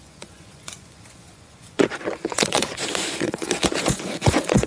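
Plastic trading-card pack wrapper being torn and crinkled, with the cards handled: a dense run of sharp crackles and rustles starting about two seconds in.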